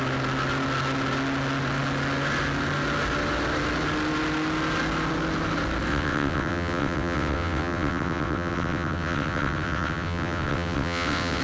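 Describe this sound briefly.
Front-wheel-drive sport compact race car's engine heard from inside the car, running hard under racing load, its pitch slowly rising and falling with the throttle through the laps, over heavy road and wind noise.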